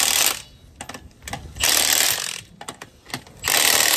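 Milwaukee cordless impact wrench hammering in three short bursts about a second and a half apart, re-tightening lug nuts on a wheel, with faint clicks between bursts.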